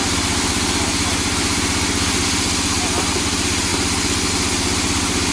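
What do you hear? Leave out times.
Vertical band saw running steadily while teak boards are fed through its blade and ripped lengthwise.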